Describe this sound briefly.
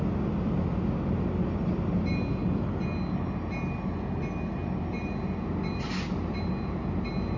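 Sounder commuter train's diesel locomotive running steadily beside the platform with a low, even hum.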